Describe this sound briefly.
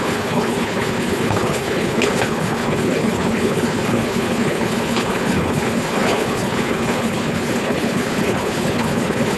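Plastic parts of a radio-controlled model truck being handled and taken apart by hand.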